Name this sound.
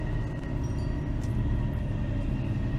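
engine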